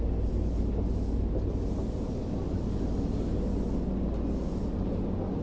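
Steady low rumble and hum of a Tokyu 8500 series subway train standing at the platform with its doors open.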